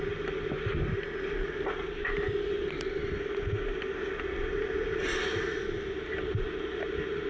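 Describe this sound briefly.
Heavy rotator wrecker running at a steady pitch, a steady hum under the boom work.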